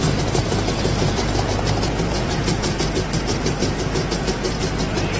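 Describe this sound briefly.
Rice grains trickling through a tall glass laboratory funnel into a beaker, a faint, fast, even pattering over a steady low hum.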